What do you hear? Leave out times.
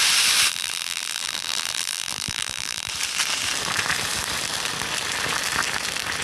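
Pot of sauce on a canister gas stove.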